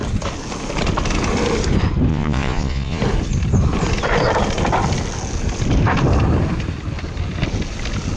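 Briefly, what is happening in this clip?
Wind buffeting the microphone over the rumble of a mountain bike's tyres on a dirt trail, with irregular clicks and rattles from the bike as it rides over bumps.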